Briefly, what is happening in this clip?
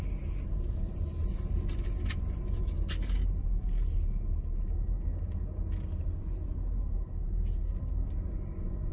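Car engine and road rumble heard from inside the cabin while driving slowly, with a few scattered clicks.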